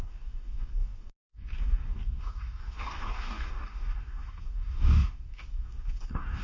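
Kayak paddling on a pond: water sloshing and gurgling around the paddle and hull, a few soft swells of splashing over a steady low rumble. The sound cuts out completely for a moment about one and a half seconds in.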